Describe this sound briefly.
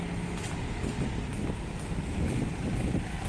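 Street traffic: cars and motor scooters passing on the road.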